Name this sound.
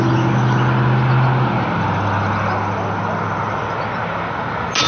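air rifle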